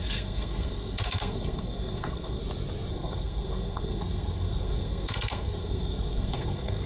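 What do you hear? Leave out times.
A pot of southern Thai sour curry with snapper and pineapple boiling, a steady low rumble under it.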